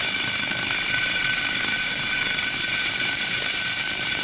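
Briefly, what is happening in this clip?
Model aeolipile (Hero's steam turbine) running: steam jetting from the heated brass sphere with a steady hiss and a high whistling whine of several steady tones.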